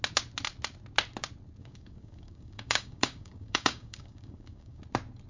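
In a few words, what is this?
fireplace fire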